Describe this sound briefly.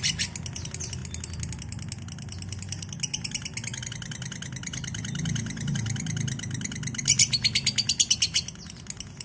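Lovebird singing its ngekek, the long trill prized by lovebird keepers.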